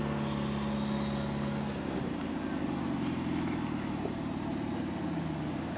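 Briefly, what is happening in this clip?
Jeep Wrangler engine running as the vehicle drives.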